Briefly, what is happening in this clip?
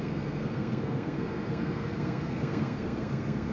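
Steady engine and road noise of a car, heard from inside the cabin while driving.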